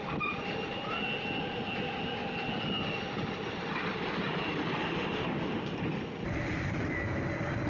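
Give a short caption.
Port grab crane working a clamshell grab of sulphur: the crane's machinery running steadily.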